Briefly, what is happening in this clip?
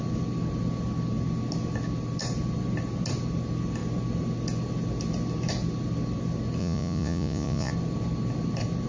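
Small, irregular metallic clicks of a dimple pick moving the pins of a Mul-T-Lock Interactive+ pin-in-pin dimple lock with serrated drivers, while it is held under tension. A steady low hum runs underneath.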